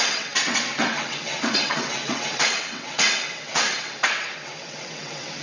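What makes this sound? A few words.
hammer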